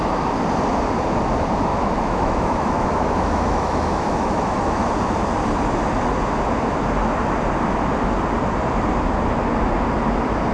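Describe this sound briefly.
Steady city road-traffic noise with a low rumble that swells and fades.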